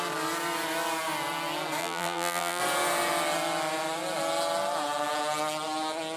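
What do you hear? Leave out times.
Several racing motorcycles revving hard as they pass, their engine notes overlapping, each climbing in pitch, dropping and climbing again.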